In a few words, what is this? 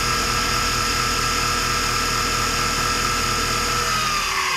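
lathe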